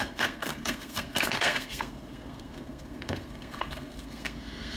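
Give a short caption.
A deck of tarot cards being shuffled by hand.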